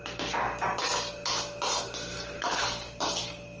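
A spoon scraping cooked, syrupy pineapple pieces out of a white bowl into a glass bowl of grated coconut: about seven soft, wet scrapes and plops.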